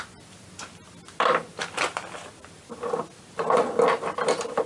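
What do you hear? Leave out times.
Hand tools clicking and clinking against a scooter engine's aluminium crankcase, including a ratchet wrench, in irregular bursts of sharp metallic clicks and clatters.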